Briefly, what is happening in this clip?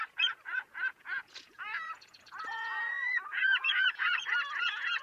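A flock of geese honking.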